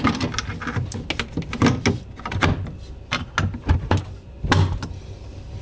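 Hard plastic clicks and knocks as a Kenmore replacement refrigerator water filter is pushed and twisted into the fridge's filter housing and the housing cover is closed. It is a string of irregular sharp clacks, the loudest about two seconds in and again near the end.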